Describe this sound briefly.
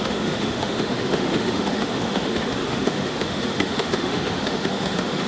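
Model train running along its track: a steady whirring rattle of the small wheels and motor, with frequent tiny clicks, growing slightly louder as it goes.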